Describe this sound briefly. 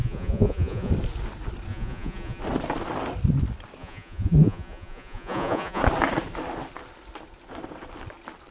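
Rocky Mountain 790 MSL mountain bike descending a dirt singletrack: an uneven rumble of tyres over the ground, the bike rattling and wind buffeting the microphone, with a few sharp knocks from bumps.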